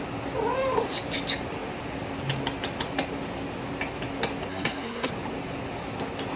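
Orange tabby cat giving one short meow about half a second in, its pitch rising then falling, followed by a scatter of faint sharp clicks.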